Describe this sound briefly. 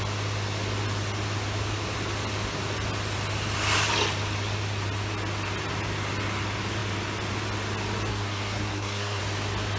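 A vehicle engine running with a steady low drone.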